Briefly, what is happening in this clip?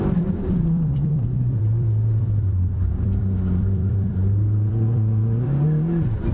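Dodge Neon SRT-4's turbocharged four-cylinder engine heard from inside the cabin while being driven hard around an autocross course.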